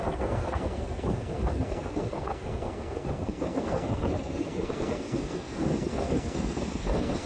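Hurricane-force wind buffeting the microphone over heavy surf breaking on the shore: a loud, unsteady low rumble with no clear tone.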